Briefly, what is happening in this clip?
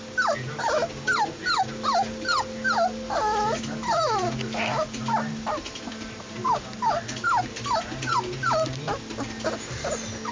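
A puppy whining over and over.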